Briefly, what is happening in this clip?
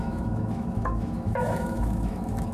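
A spoon scraping and knocking against a metal frying pan of cooked-down onions, about ten irregular knocks that each set the pan ringing, over a faint steady sizzle.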